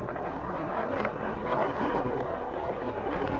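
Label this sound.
jet airliner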